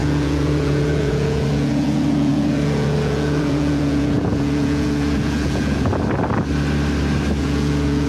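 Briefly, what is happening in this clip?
Small boat's outboard motor running steadily under way, its even engine note over the rush of water and wind past the hull.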